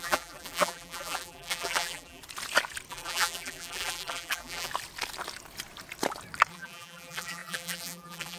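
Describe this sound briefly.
Irregular wet sloshing and squelching of hands working through mud and shallow water while feeling for fish.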